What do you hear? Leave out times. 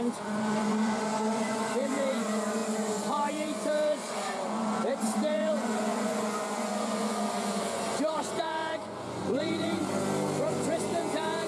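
Several two-stroke racing kart engines revving hard and easing off through the corners, their pitch sweeping up and down again and again as the karts pass.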